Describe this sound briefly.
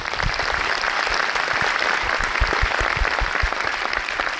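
Audience applauding.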